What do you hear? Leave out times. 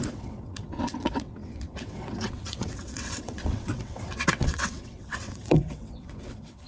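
Scattered clicks, knocks and scrapes of hands handling plastic steering-column trim and parts on a Jeep Cherokee XJ.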